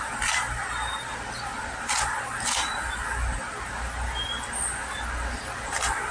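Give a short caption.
Plastic layers of a QiYi 2x2x3 cuboid puzzle clicking and clacking as they are turned by hand.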